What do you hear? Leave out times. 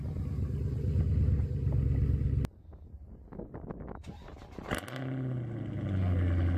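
Two 6.4-litre 392 HEMI V8s starting up one after the other.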